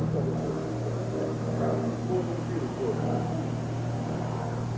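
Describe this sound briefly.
A light propeller aircraft's piston engine drones steadily overhead as a low, even hum. A faint voice is heard over it.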